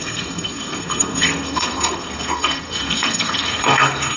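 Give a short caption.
Steel kitchen bowls and a mixer-grinder jar being handled: scattered clinks and knocks.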